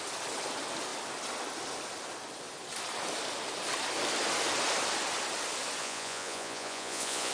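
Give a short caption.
Small surf breaking on a sandy beach and washing up the shore.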